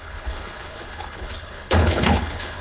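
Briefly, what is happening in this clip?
Tomato sauce simmering and sizzling in a frying pan while a wooden spoon stirs it, with occasional taps of the spoon on the pan.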